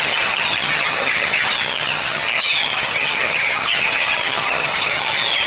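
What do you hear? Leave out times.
Outdoor ambience of birds chirping in short, scattered calls.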